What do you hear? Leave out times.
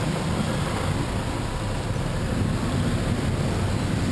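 Busy city street traffic.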